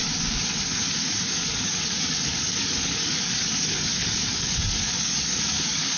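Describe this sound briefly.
Waterfall spilling over a sandstone bluff into a shelter cave, a steady hiss of falling and splashing water; the falls are running high rather than at their usual trickle.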